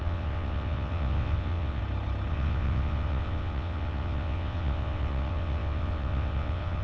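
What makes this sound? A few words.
backhoe engine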